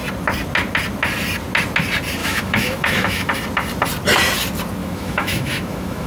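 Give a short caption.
Chalk writing on a chalkboard: a quick, irregular run of sharp taps and short scratches as symbols are formed.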